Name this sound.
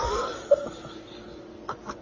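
laughter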